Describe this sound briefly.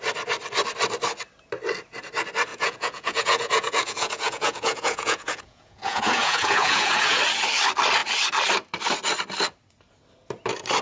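Flat metal scraper scraping caked dirt and grime off a window sill in quick rasping strokes.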